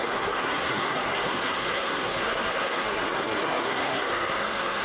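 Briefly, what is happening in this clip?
Ocean surf breaking and washing up a sandy beach.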